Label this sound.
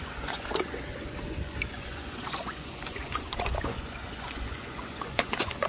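clicks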